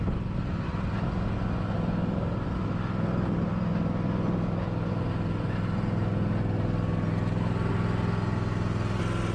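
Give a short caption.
John Deere riding lawn tractor's engine running at a steady speed as the tractor is driven across the grass.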